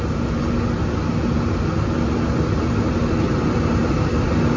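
Cabin noise inside an Airbus A320-216 in its climb: the steady rush of its CFM56 engines and the airflow, with a steady low hum running through it.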